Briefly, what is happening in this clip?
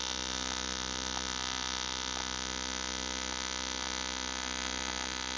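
AC TIG welding arc on an aluminum plate.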